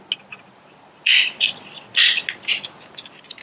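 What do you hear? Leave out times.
AAA batteries being pressed into a small plastic sensor's battery compartment.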